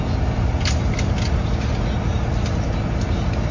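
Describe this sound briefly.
Volvo B9TL bus's Euro 4 diesel engine running under way at road speed: a steady low drone whose pitch shifts slightly as the bus pulls.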